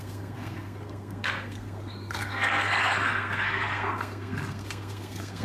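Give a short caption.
A few sharp clinks of small hard metal pieces being handled and set down, one described as crisp and metallic.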